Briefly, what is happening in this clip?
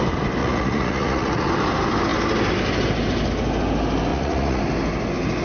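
Jet engine noise of an Airbus A320-200 climbing out after takeoff, a steady broad rumble that eases off as it draws away.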